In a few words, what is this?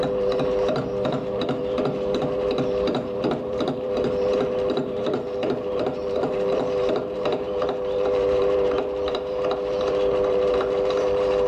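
lathe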